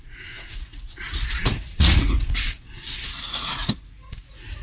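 Kitchen handling noises, then a solid thud about two seconds in as the oven door is shut.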